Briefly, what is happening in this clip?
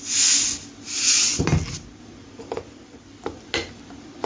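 Salt poured from a table-salt container into batter in a few hissing bursts.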